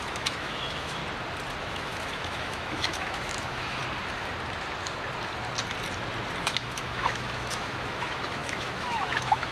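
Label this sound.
ambience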